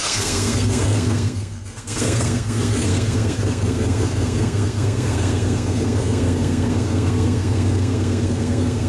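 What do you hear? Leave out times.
Freshly built, forged 408 cubic-inch LS V8 with twin 61 mm T3 turbochargers started for the first time. The starter cranks briefly.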